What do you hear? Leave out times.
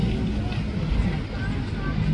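Outdoor ambience: a steady low rumble, like traffic or wind on the microphone, with faint voices in the distance.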